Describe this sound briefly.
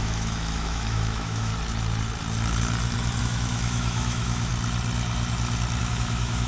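Diesel tractor engines hauling a loaded trailer through a shallow riverbed, a steady low engine hum under load.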